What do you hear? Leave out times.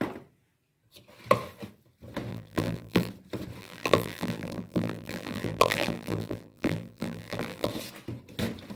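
Mashed boiled potato being mixed by hand with spices and herbs in a stainless steel bowl: irregular squishing with knocks and clatter against the steel, in bursts with short pauses.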